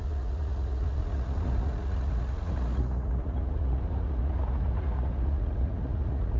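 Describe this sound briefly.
Car driving along a worn asphalt road: a steady low rumble of engine and tyre noise with no distinct events.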